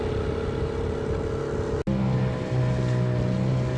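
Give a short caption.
Outboard motor running steadily at speed, driving an inflatable dinghy, with water and wind noise. Three abrupt breaks cut in, after each of which the engine's pitch is slightly different.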